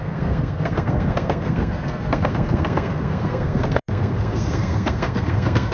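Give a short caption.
Miniature steam railway train running, heard from an open passenger carriage: a steady low rumble with irregular clicks from the wheels on the rails.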